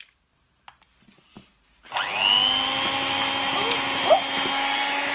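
Electric hand mixer switched on about two seconds in, its motor quickly winding up in pitch and then running steadily with its beaters in the batter. A few light clicks come before it starts.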